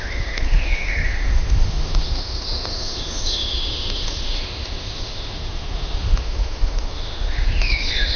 forest after thunderstorm
recorded june 1, 2008 - project: "hasenbrot - a private sound diary"